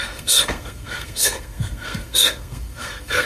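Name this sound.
breathing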